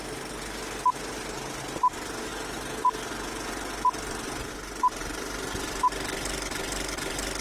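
Film projector running steadily, with a short high countdown-leader beep once a second, six in all. Everything cuts off suddenly near the end.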